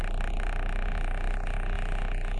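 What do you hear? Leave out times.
A vehicle engine running with a steady low rumble, heard from inside the cab.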